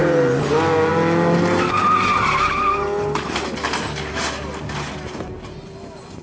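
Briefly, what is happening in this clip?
Sports car engine revving and its tyres squealing as it spins out on an autocross course.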